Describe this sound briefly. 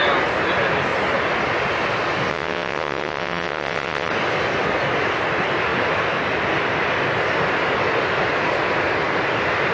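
Steady rushing of the Rhine Falls, a large waterfall, as one continuous even roar of water.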